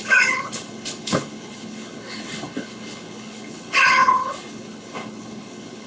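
Cat meowing twice, a short meow and then another about three and a half seconds later, with a couple of light knocks from the pet-door flap in between.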